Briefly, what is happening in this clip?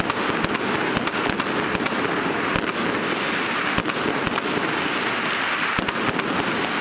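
Dense, continuous crackle of massed fireworks and firecrackers going off, with countless overlapping sharp pops and bangs.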